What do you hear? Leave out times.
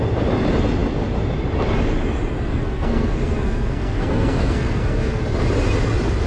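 Double-stack intermodal container freight train rolling past at close range, its wheels clicking in a steady rhythm over the rail joints.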